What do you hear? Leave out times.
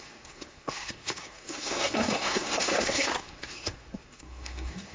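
Hands working a foam toy plane with a craft knife: irregular cutting, scraping and crackling of the foam, with handling knocks.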